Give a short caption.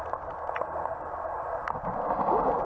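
Muffled, narrow-sounding water noise picked up by a camera held underwater, with many small clicks and ticks throughout.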